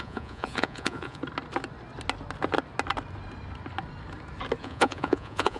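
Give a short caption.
Empty plastic water bottle crackling and crinkling as a young monkey grips and mouths it.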